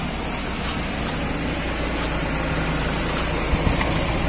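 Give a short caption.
Steady rain falling, with a Piaggio Ape City auto-rickshaw's engine idling underneath.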